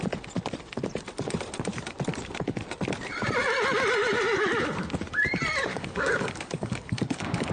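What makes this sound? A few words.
horse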